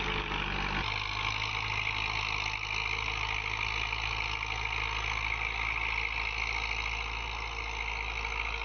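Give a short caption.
Farm tractor's diesel engine running steadily under load as it pulls a tine plough through dry stubble.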